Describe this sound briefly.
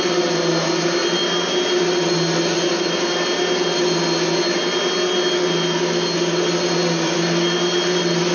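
1990s Dirt Devil Lite Plus upright vacuum cleaner running with a steady motor whine.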